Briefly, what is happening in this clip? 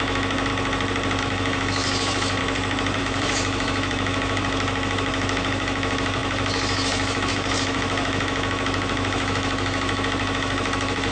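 Film projector running: a steady mechanical hum and clatter.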